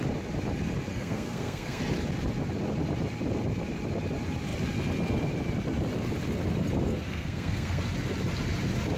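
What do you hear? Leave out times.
Wind rushing over the microphone of a moving motor scooter, with the scooter's engine and road noise underneath.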